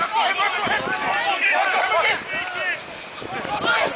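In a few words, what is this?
shouting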